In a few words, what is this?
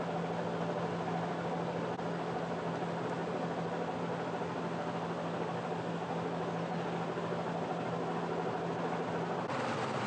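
vehicle engine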